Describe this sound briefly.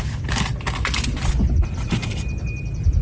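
Crinkling and clicking as a canvas and its wrapping are handled.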